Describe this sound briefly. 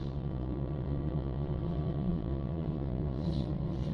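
Inside a moving city bus: the engine's steady low drone, with a faint whine and occasional knocks and rattles from the bodywork.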